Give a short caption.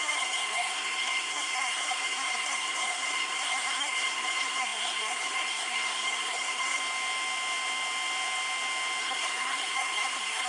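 Steady mechanical whirring with a constant high whine over an even hiss: aquarium pump and filtration equipment running.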